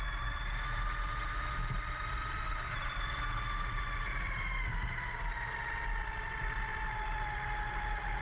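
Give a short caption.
Small-scale model car's drive whine.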